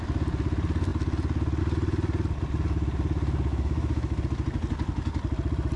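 Motorcycle engine running steadily with an even, fast pulsing beat. The sound drops out for a moment near the end.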